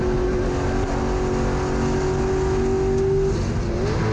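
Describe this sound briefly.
Race car engine heard from inside the cockpit, pulling hard with its pitch climbing through each gear.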